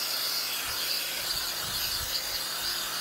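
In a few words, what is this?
insect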